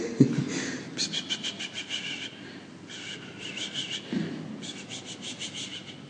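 Cat's claws scrabbling on a marble floor: several quick runs of light scratching strokes.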